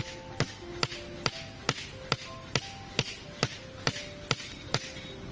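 Machete striking the top of a wooden stake to drive it into the ground: a steady run of about a dozen sharp knocks, roughly two a second, stopping about five seconds in.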